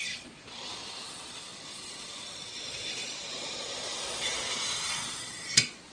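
A long kitchen knife slicing through a thick slab of high-density foam along a metal straightedge: a steady scratchy hiss lasting about five seconds, with a sharp click near the end.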